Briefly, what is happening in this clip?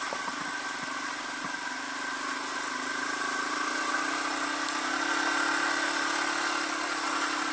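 Yamaha TW200's single-cylinder four-stroke engine running while the bike is ridden, its note shifting up and down a little several times with throttle and gear changes.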